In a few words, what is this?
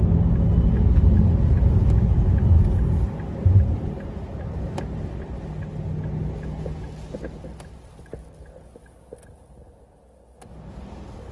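car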